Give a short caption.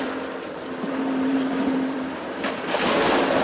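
Volvo EC750E high-reach demolition excavator running with a steady hum while its attachment tears into a brick wall.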